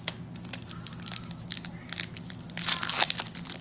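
Foil trading-card pack wrappers crinkling as they are handled, with a louder run of crinkling about three seconds in.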